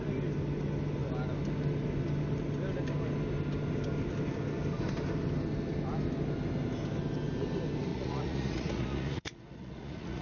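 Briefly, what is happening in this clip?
Steady cabin noise of a jet airliner taxiing after landing: engines running with a steady low hum and rushing noise, with indistinct passenger chatter underneath.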